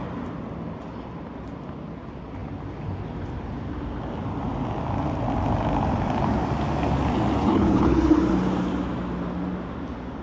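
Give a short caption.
Street traffic passing.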